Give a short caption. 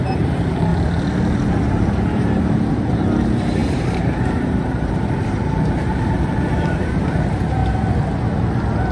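Busy street traffic: motorcycle and motorcycle-rickshaw engines running steadily, with people's voices mixed in.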